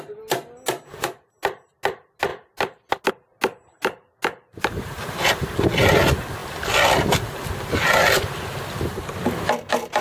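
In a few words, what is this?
hammer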